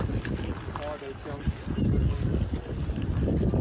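Wind buffeting the microphone in uneven low gusts, with people's voices faintly heard.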